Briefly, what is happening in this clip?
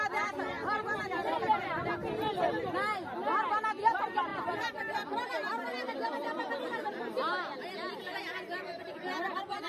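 Several women talking loudly over one another in a heated argument, a dense babble of overlapping voices.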